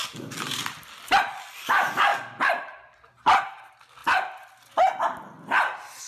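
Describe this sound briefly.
Cavalier King Charles spaniel barking repeatedly at a toy rat.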